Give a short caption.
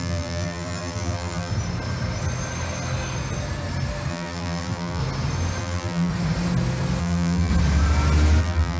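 Street traffic: cars and motorcycles driving past, over a steady low engine rumble.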